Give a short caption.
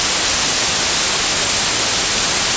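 Loud, steady static hiss, even and unchanging, with no other sound over it.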